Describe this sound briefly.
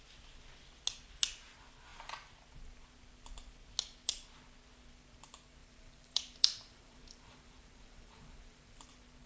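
Pen writing on a paper notepad on a wooden desk.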